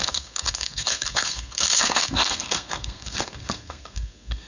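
Trading-card pack wrapper crinkling as it is pulled from the box and handled, then torn open with a loud tearing rip about one and a half seconds in.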